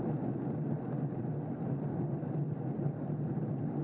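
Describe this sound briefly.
Steady rumble of wind and road noise picked up by a camera riding on a road bike in a moving pack of cyclists.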